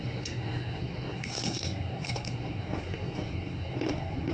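A crunchy bite into a slice of raw green mango about one and a half seconds in, followed by chewing with a few softer crunches.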